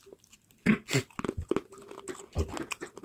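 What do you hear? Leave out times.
Crunching of thick-cut Mumuttuk sweet potato chips being bitten and chewed close to the microphone: a run of sharp crackles.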